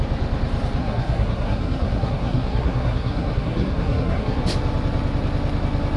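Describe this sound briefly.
Loaded Ural six-wheel-drive dump truck's engine working as the truck drives through deep mud.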